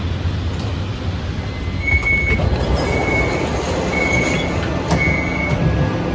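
Kaohsiung MRT Red Line metro train rumbling at the platform, then a door warning signal beeping four times, about once a second, as the doors close.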